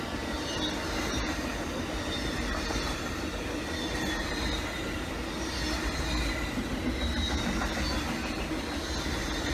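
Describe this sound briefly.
Amtrak Auto Train's bilevel passenger cars and enclosed autorack cars rolling past at speed, a steady rumble of steel wheels on rail with a high whine running over it.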